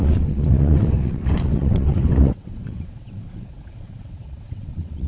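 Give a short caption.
Wind buffeting the microphone in gusts, a low rumble, with footsteps on dry tilled soil.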